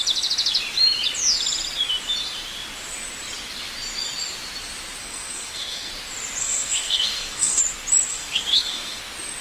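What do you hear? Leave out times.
Birds chirping and trilling: many short, high calls and quick stuttering trills overlapping throughout, over a faint even hiss.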